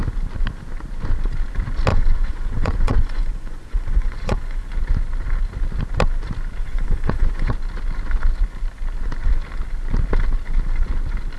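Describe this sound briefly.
Mountain bike rolling fast down a gravel track: a steady low rumble of tyres on loose stones and wind, broken by about a dozen sharp knocks and rattles as the bike jolts over bumps.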